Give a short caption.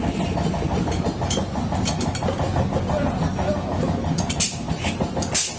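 Vintage tractor engine running at low speed with a steady, rapid pulse.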